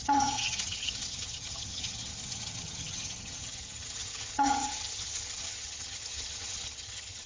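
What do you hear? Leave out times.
Vegetables sizzling and frying on a hot iron griddle plate over a gas stove, stirred as part of seasoning the new plate. Four sharp ringing clinks of a utensil against the plate break through the steady sizzle.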